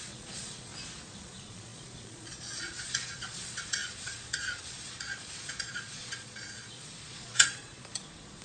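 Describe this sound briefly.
Stainless steel spatula tongs scraping and clicking against a flat tawa as an oiled paratha is turned and pressed, over a faint sizzle and a steady low hum.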